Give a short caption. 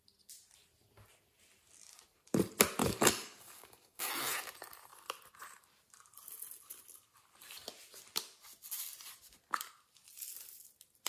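Small plastic pots of glitter and sequins being handled: sharp clicks as lids are snapped open and shut, and short rustles as the glitter is shaken out onto slime.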